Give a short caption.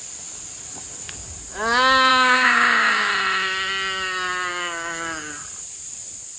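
A voice holding two long, slightly falling notes.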